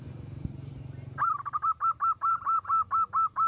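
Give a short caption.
Female zebra dove (perkutut) lure call.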